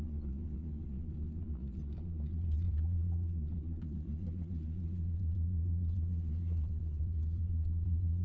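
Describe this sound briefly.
Chevrolet small-block 350 V8 running through Flowmaster Super 10 mufflers with no catalytic converters, a steady deep exhaust rumble heard from inside the truck's cab that swells and eases a few times.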